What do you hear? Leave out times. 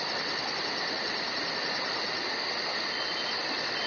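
Insects trilling steadily in a high, even chorus.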